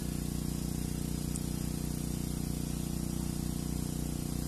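Steady motor drone holding one even pitch, with a constant hiss over it.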